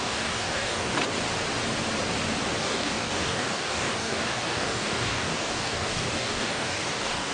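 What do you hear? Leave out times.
LeBlond ND engine lathe running under power, its spindle and chuck turning: a steady hiss and hum from the headstock gearing.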